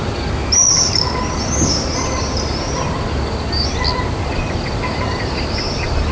Prince, France - volée d'hirondelles
volée d'hirondelles captée avec un olympus LS-5 et des micros binauraux SP-TFB-2